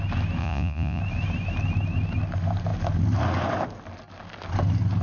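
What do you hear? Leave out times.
1968 Plymouth Fury III engine running at idle through a new custom exhaust.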